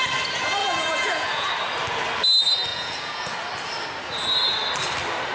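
Indoor volleyball play in a large echoing hall: players shouting calls, ball thuds, and short high sneaker squeaks on the hardwood court about two and a half and four and a half seconds in.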